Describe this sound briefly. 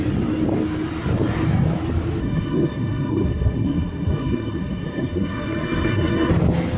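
Bus engine and road rumble heard inside the cabin of a KSRTC bus on a winding ghat road.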